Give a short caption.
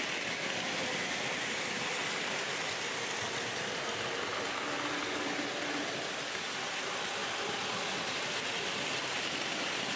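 Several Plarail battery-powered toy Shinkansen trains running at once on plastic track, a steady, dense mechanical clatter of their small geared motors and wheels.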